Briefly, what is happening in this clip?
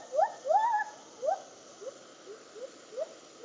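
Gibbon calling: one long, slightly falling hoot.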